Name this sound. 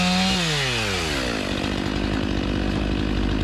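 chainsaw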